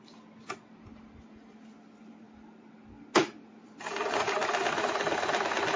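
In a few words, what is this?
sewing machine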